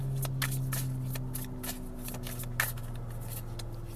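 Tarot cards being shuffled by hand: a run of quick, irregular card snaps over a low steady hum.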